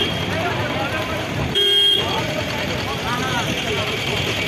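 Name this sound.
vehicle horn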